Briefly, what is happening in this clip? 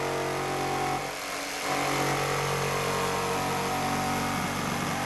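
Electric jigsaw cutting through a black plastic bin, its motor running steadily.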